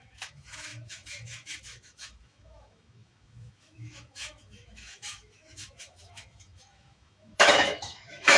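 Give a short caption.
Kitchen knife scraping and cutting the skin off a butternut squash.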